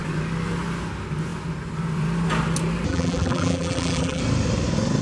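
Motorbike engines running, with a sharp click about two and a half seconds in; from about three seconds the engine sound turns louder and busier.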